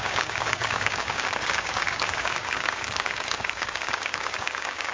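A crowd applauding, with many hands clapping steadily.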